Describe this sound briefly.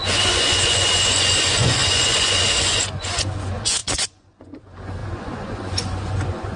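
Electric hand drill boring out a broken exhaust manifold bolt with a 5.5 mm bit.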